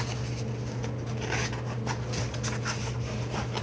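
Pages of a paperback coloring book being turned and handled: a string of soft paper rustles and flicks.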